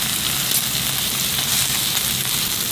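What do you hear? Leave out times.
Pork belly (samgyeopsal) sizzling on a round grill pan, a steady frying hiss with frequent sharp crackles and pops of spitting fat.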